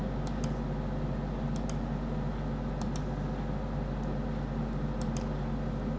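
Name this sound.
computer mouse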